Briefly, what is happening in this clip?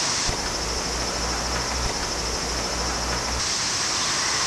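Steady high-pitched chirring of insects, crickets or similar, as outdoor ambience.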